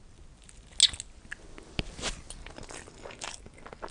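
Close-miked chewing and mouth sounds of a person eating a soft baked pancake, with a few short clicks, the sharpest about two seconds in.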